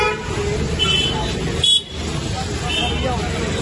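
Busy street sound: a steady din of traffic and crowd voices, cut through by several short vehicle horn toots, the first and longest right at the start.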